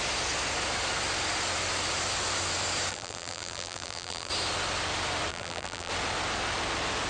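Ship's engine-room machinery running: a loud, steady, dense hiss with a low hum underneath.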